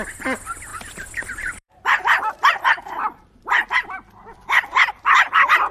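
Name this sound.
dog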